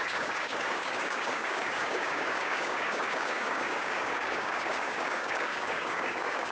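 Audience applauding, the clapping starting all at once and holding steady.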